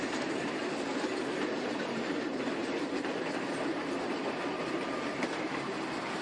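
Vintage electric tram running along its track, heard from aboard its open wooden car: a steady noise of the wheels on the rails and the rattling carriage.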